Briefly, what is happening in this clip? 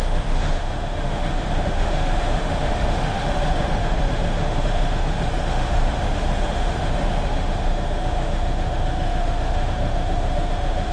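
A vehicle engine running steadily with road noise: a continuous low rumble that does not change through the stretch.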